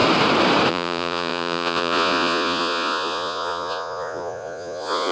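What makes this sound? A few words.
ocean waves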